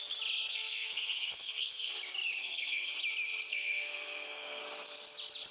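Many small birds chirping and twittering together, quick overlapping chirps with no break.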